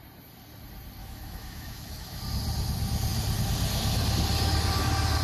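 Norfolk Southern diesel freight locomotives approaching and passing close by: their engine rumble grows from faint to loud, getting much louder about two and a half seconds in as the lead units draw near.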